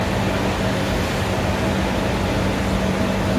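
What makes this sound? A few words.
machinery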